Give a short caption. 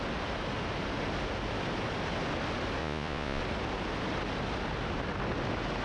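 Piper Pacer's engine and propeller running steadily on approach to land, heard through heavy wind rushing over the wing-mounted microphone.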